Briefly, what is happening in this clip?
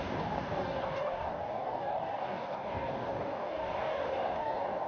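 Freight train of open gondola wagons rolling past, its steel wheels clattering over the rail joints in a steady stream of clickety-clack.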